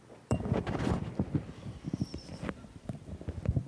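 Microphone handling noise: a sharp knock about half a second in, then a run of irregular small knocks and thumps as the equipment is moved about.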